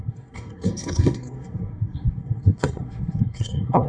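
Curtain-side trailer's metal curtain hardware clicking and rattling in a series of short knocks as it is worked by gloved hands to open the side curtain, with a brief high squeak near the end.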